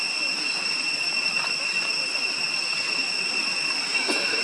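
Steady high-pitched drone of insects, crickets or cicadas, calling without a break, with a faint short sound about four seconds in.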